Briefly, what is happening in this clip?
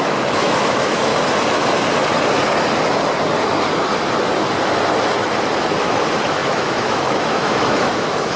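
Swollen river in flood, a steady rush of fast-flowing water.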